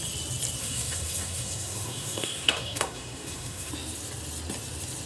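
Sugar syrup, with baking soda stirred in, bubbling and sizzling in a steel saucepan over a gas flame while a steel spoon stirs it. Two sharp clinks of the spoon against the pan come about two and a half seconds in.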